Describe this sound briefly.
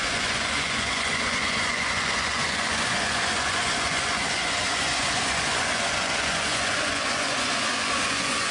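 Peppercorn A1 Pacific steam locomotive 60163 Tornado drawing slowly into the platform, with a steady, loud hiss of steam.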